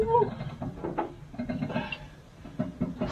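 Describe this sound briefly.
A long, low moan-like groan while the heavy tilt hood of a 1959 Ford F850 cab-over is heaved up by hand.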